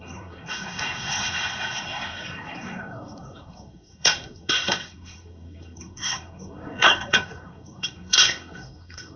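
Kitchen dishes being handled: a short stretch of scraping as chopped vegetables are pushed off a wooden plate, then several sharp knocks and clinks of bowls and plates set down on the counter.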